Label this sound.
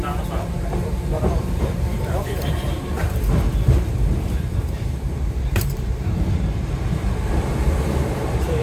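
train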